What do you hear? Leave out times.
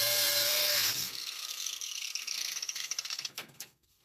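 A power tool cutting the car's sheet metal to enlarge a hole for clearance.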